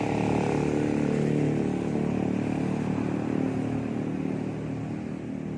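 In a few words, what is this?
motorcycle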